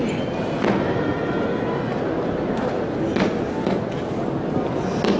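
Four sharp hand slaps, about a second, three, three and a half and four and a half seconds in, over the steady murmur of an arena crowd.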